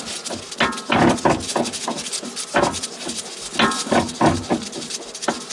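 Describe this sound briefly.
Hand tools working on a car's steering tie rod: irregular metallic clicks, knocks and scrapes of wrenches and a ratchet on the tie rod end nut.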